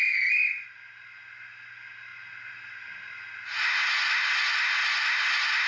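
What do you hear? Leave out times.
Sound decoder in a Hornby OO model of the Lord Nelson class steam locomotive 30850, playing recordings of the preserved Lord Nelson through the model's small 28 mm speaker.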